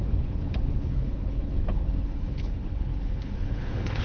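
Steady low rumble of a vehicle driving on a paved road, heard from inside the cabin, with a few faint clicks and a short hiss near the end.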